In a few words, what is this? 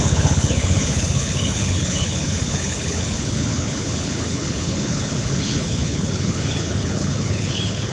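ambient noise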